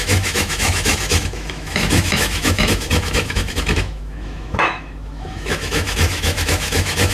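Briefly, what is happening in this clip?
Garlic being grated on the fine side of a metal box grater.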